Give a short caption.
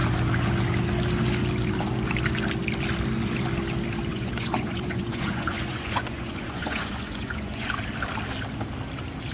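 Shallow muddy water splashing and trickling in repeated short bursts as a woven basket scoop is dragged and lifted through it, over a steady low rumble.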